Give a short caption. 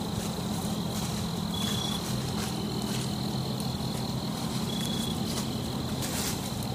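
Crickets calling faintly.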